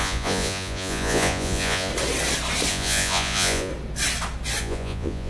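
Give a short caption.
Denim and a felt embroidered patch rustling and scratching under the fingers during hand embroidery, with a needle and thread drawn through the fabric. It comes as a series of short scratchy strokes, about eight over the stretch.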